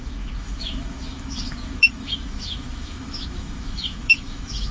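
Small birds chirping steadily in short, quick, downward-sliding notes, over a faint low hum. Two short, sharp beeps about two seconds apart stand out as the loudest sounds.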